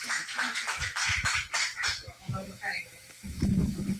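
Indistinct voices and room noise from a meeting recording, fading to a brief lull late on.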